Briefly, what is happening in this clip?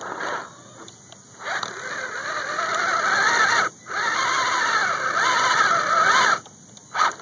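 An Axial SCX10 RC crawler's electric motor and drivetrain whining under throttle, spinning the wheels in deep mud, with a slipping rear axle.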